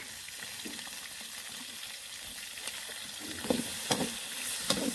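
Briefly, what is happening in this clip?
Sliced onions sizzling in hot oil in a steel wok, with a metal spatula scraping and stirring against the pan in regular strokes.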